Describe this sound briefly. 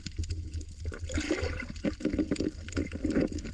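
Muffled underwater sound from a camera held beneath the sea surface: a steady low rumble of water with irregular gurgling and bubbling.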